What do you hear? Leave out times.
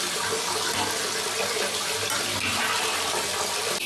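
A few sharp metal clanks of a ladle and wire strainer against a steel wok.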